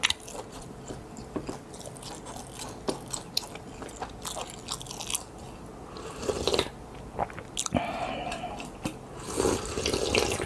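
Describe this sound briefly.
Close-miked eating sounds: chewing and mouth clicks of ramen and kimbap, with a few louder slurps.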